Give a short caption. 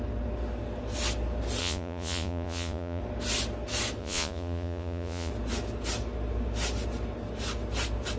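Aerosol spray paint can hissing in many short, irregular bursts, a few held a little longer, as a shelf is painted. A steady low hum runs underneath.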